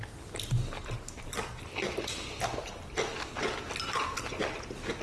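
Two people chewing and biting mouthfuls of stir-fried egg noodles with beef and fresh greens, with irregular small clicks and smacks throughout.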